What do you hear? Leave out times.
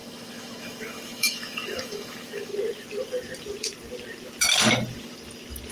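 Metal kitchen tongs clicking against a small frying pan as doughnuts are turned in hot frying oil, which bubbles faintly.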